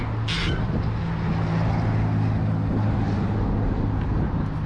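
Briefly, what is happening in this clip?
A vehicle engine running steadily at idle, a low even hum.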